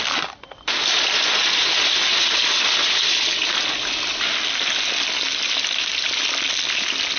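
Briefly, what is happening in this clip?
Hot oil sizzling steadily in a cast-iron cauldron as watermelon pieces deep-fry.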